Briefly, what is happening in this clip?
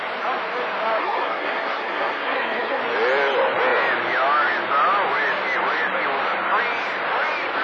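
CB radio receiving skip on channel 28: weak, hard-to-follow voices of distant stations fading in and out under steady static hiss.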